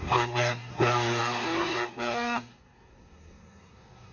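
Scania truck's air horn: two short toots, then a long blast about a second in, broken briefly near two seconds, over the truck's engine running.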